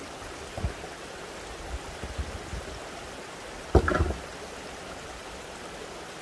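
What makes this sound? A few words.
stones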